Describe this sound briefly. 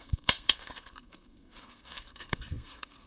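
A sardine tin being pulled open by its ring tab.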